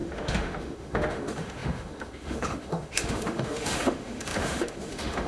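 Scattered clicks, knocks and creaks of people moving about a room, coming at irregular intervals with no steady rhythm.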